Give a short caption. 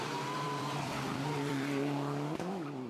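Mitsubishi Lancer Evolution rally car's turbocharged four-cylinder engine held at high revs as it passes through a corner.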